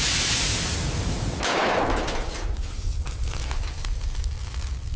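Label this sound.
steam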